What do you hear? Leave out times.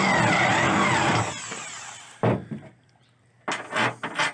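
Corded electric drill boring a hole into a pickup truck bed.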